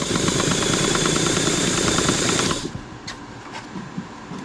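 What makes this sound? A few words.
sewing machine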